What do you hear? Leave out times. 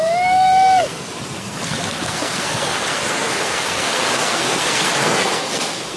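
Small waves washing onto a sandy beach, swelling and falling back.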